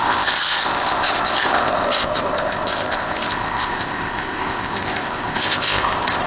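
Plastic-foil trading-card pack wrapper crinkling as it is handled and torn open, in irregular bursts, loudest about half a second in and again about five and a half seconds in.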